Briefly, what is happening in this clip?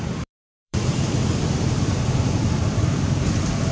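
Steady rushing noise with a low rumble underneath.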